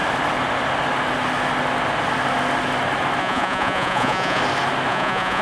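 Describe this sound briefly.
Class 175 diesel multiple unit standing with its engines idling: a steady, unchanging diesel drone with a low hum.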